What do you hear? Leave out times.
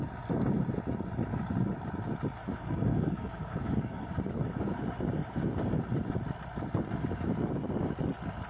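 Half-track farm tractor's diesel engine running steadily under load as its rear rotavator tills dry soil, with a thin steady whine and an uneven churning beneath the engine note.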